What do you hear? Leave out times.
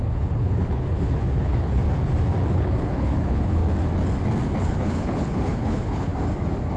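Buenos Aires Subte (subway) train running past a station platform.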